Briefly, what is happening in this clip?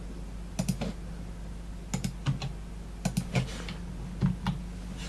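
Scattered computer keyboard key presses and mouse clicks, often in pairs.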